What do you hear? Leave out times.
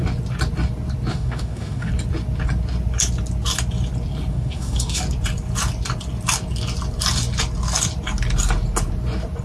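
Close-miked chewing and biting of a homemade cheeseburger: wet mouth sounds with many sharp crunches and crackles, over a faint steady hum.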